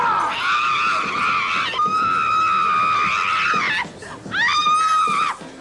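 A woman screaming: four long, high screams, each held for one to two seconds with short breaks between them, the pitch steady through each.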